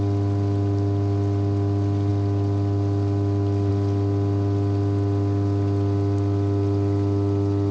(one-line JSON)
{"title": "stolzembourg, SEO, hydroelectric powerplant, transformator", "date": "2011-09-18 14:44:00", "description": "Inside an upper tunnel of the SEO hydroelectric powerplant. The sound of a power transformator.\nStolzemburg, SEO, Wasserkraftwerk, Transformator\nIn einem höher gelegenen Tunnel des SEO-Wasserkraftwerks.\nStolzembourg, SEO, usine hydroélectrique, transformateur\nÀ l’intérieur du tunnel supérieur de l’usine hydroélectrique SEO. Le bruit d’un transformateur électrique.", "latitude": "49.95", "longitude": "6.18", "altitude": "298", "timezone": "Europe/Luxembourg"}